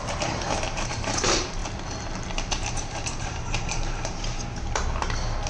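A small dog eating dry kibble from a stainless steel bowl: rapid crunching and clicking of kibble and teeth against the metal, with one louder clink about a second in. The sound cuts off suddenly just before the end.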